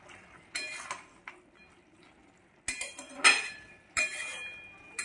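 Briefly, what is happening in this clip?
Metal spatula knocking and scraping against a metal kadai while stirring a vegetable curry.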